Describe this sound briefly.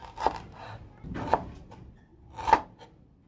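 Kitchen knife slicing ginger on a cutting board.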